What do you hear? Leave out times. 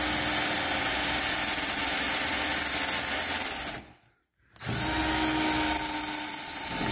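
Drill running under load as its bit drills out the rounded-off head of a door-hinge screw to free the hinge.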